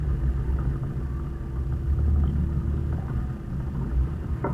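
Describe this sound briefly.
Toyota Land Cruiser HZJ78 troopy's 1HZ diesel engine running steadily at low speed while driving on a dirt track.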